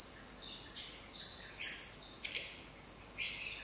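A steady high-pitched tone that runs without a break, over faint background hiss.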